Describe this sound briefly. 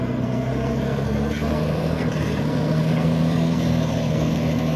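Caterpillar D6R XL crawler bulldozer's diesel engine running under load as it pushes rocky soil.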